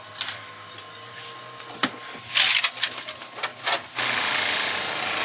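Clear plastic clamshell food container being handled and snapped shut: a few sharp clicks, then a cluster of crackles and snaps, over a low steady hum. Just under four seconds in, a louder steady rushing noise takes over.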